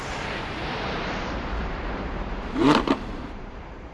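A sports car's rumble, a steady noisy roar that slowly fades, with a short laugh about three seconds in.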